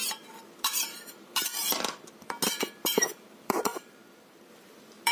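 A spoon clinking and scraping in a series of short clatters as curd is scooped and tipped into a blender jar of sprouts.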